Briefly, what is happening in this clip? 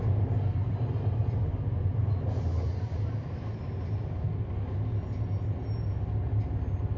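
Cummins ISL9 inline-six diesel of a NABI 40-foot transit bus, heard from on board as the bus drives along.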